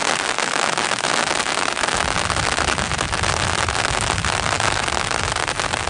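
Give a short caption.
Steady heavy rain falling: a dense, even hiss of drops with many small close ticks.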